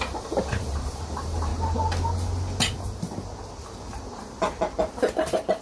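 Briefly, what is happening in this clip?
Chickens clucking.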